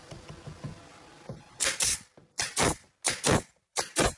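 Pneumatic nail gun firing nails into a wooden chair joint about four times in quick succession, each shot heard as a sharp double crack, starting a little under two seconds in after some faint knocking.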